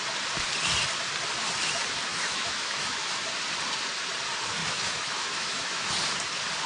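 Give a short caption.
Steady rush of a shallow stream running over rocks with a small waterfall. A few brief rustles and clicks break in.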